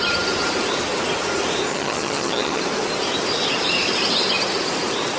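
Outdoor ambience: a steady background hiss with birds chirping here and there.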